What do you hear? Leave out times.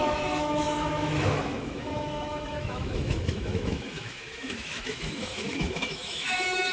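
Train horn sounding over the running noise and wheel clatter of a moving passenger train.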